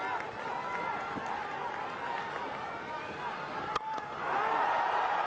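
Cricket stadium crowd noise with a single sharp crack of bat on ball about four seconds in, followed by the crowd's noise swelling as the ball goes up high.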